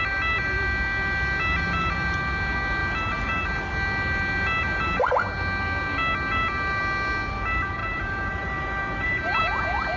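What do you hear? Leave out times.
Ambulance siren sounding continuously over low city-traffic rumble, several steady high tones together, broken by short regular gaps.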